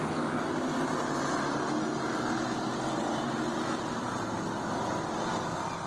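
Engines of several oval-track race cars running together on the circuit, a steady mixed engine noise that eases slightly about two-thirds of the way through.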